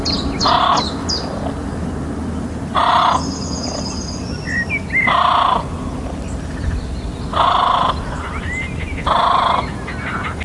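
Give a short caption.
Birds calling.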